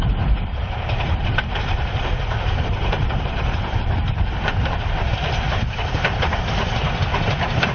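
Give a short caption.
Steam locomotive hauling a train of carriages, its exhaust and running gear growing louder as it approaches.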